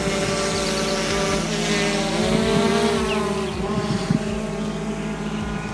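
DJI Mavic Pro quadcopter's propellers buzzing in flight, a steady whine of several tones whose pitch rises and dips about halfway through as the drone changes speed.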